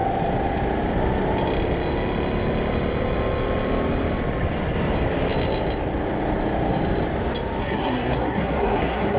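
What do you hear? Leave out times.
Go-kart running at speed, heard from the driver's seat.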